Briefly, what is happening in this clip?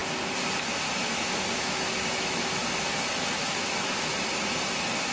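Bandsaw running steadily with no cut under way, a loud even whir with a steady hum.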